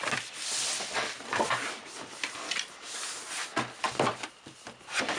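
Cardboard box being opened and handled: an end flap pulled open and the packing slid out, with scraping rustles of cardboard and several light knocks.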